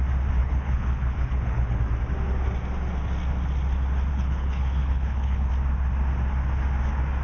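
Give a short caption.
Steady low rumble of heavy vehicle engines running, under a constant hiss.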